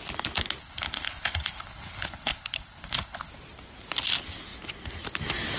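Clear plastic card sleeve crinkling and crackling as a trading card is handled and slid into it. A quick run of sharp clicks in the first second, then scattered crackles and another cluster about four seconds in.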